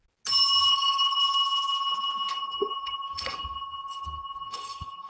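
A small metal bell or chime struck once, ringing out with a clear tone that fades slowly; a few faint clicks sound over it, and the higher ring is cut short about four and a half seconds in.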